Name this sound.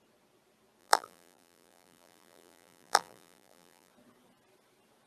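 click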